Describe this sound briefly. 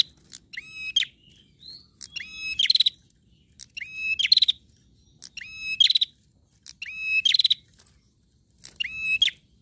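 A prenjak songbird singing vigorously.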